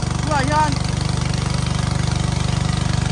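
A small boat's motor running steadily, a low even drone with a fast regular pulse.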